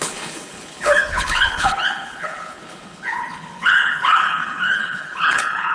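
A pack of deer hounds baying hard on a running deer's trail. Several dogs give long drawn-out notes that overlap at different pitches, loudest about a second in and again around four seconds.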